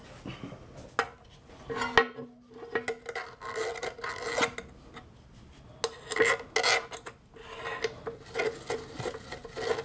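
Gloved fingers rubbing and scraping at an oil pump pickup's strainer screen and the metal around it in an engine oil pan, in irregular bursts with a few small clicks, over a faint steady hum.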